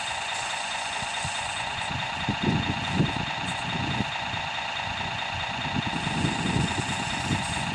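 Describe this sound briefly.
Radio-controlled model construction machines running with a steady, even mechanical drone like a small engine idling, with irregular low rumbles coming and going.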